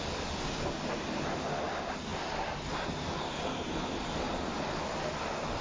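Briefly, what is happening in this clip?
Self-service car-wash pressure washer spraying water onto a muddy motorcycle.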